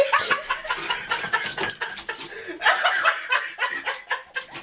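People chuckling and laughing, over quick rustling and clattering of packets and bottles as a cat rummages in a cabinet.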